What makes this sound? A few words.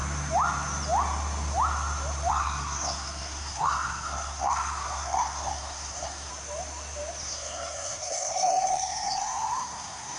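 animal calls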